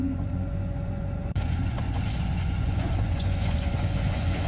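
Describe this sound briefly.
Large Volvo hydraulic excavator's diesel engine running steadily under load, with a steady thin whine above the drone.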